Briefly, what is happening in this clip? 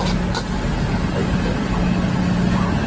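Gas wok burner at full flame, burning with a steady loud rush and low hum. Over it a metal spatula and ladle scrape and clack against the wok as noodles are stir-fried and scooped out.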